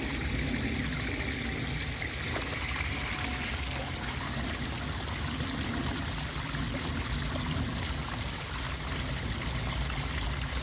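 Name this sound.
running water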